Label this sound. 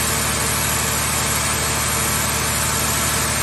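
baler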